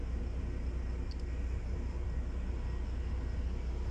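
Steady low engine hum inside a LiAZ 6213.22 articulated city bus, heard from the passenger cabin while the bus stands still at idle.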